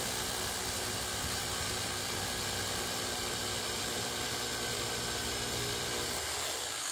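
Electric drill boring into an old concrete pier, a loud steady whir that fades out near the end.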